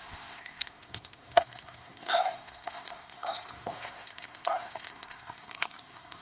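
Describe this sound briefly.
Bacon frying in a pan of hot fat.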